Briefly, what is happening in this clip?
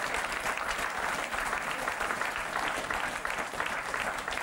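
Audience applauding, many hands clapping together at an even level.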